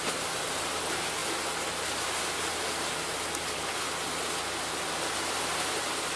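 A steady rushing noise of a motor cruiser under way, over the low, even drone of its twin Mercruiser inboard engines.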